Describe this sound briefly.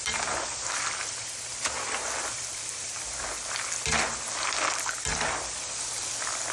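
Peanuts and garlic slices sizzling as they deep-fry in oil.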